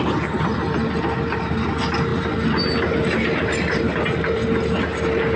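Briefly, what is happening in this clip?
XCMG XE215C excavator's diesel engine running steadily as the machine works.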